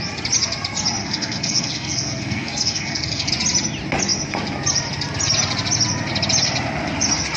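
Small birds chirping over and over in outdoor background ambience, with two sharp clicks about four and four and a half seconds in.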